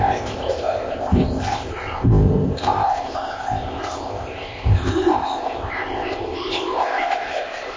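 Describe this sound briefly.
Basketball bouncing on a hardwood gym floor: irregular dull thuds, some in quick runs, over the voices and shouts of spectators.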